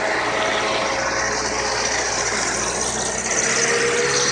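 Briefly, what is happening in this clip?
The diesel engine of an Ajax Fiori self-loading concrete mixer running steadily.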